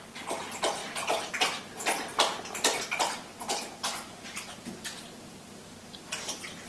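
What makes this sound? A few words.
puppy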